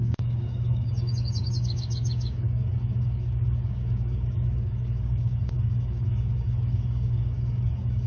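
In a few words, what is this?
songbird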